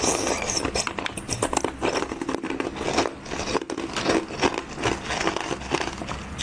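Close-up eating sounds: crunching and chewing with many quick, irregular crackles as a ball-shaped purple pop on a stick is bitten.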